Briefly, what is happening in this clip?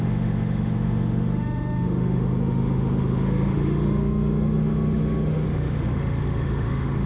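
Honda Shadow Spirit VT750's V-twin engine running steadily under way.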